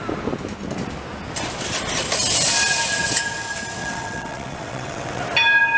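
Bombardier Flexity Outlook tram rolling past close by and sounding its warning horn twice: a steady tone for about a second and a half near the middle, then a louder one near the end.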